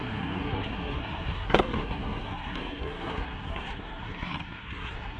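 Inline skate wheels rolling over pavement: a steady rumble with sharp clicks, the loudest about one and a half seconds in, and wind noise on the microphone.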